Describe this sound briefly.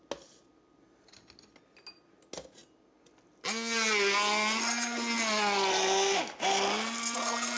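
A handheld immersion blender in a tall plastic beaker of strawberries and banana. A few light knocks and clinks come first.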